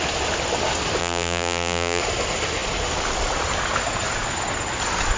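A small stream flowing quietly, under a steady high-pitched drone of insects.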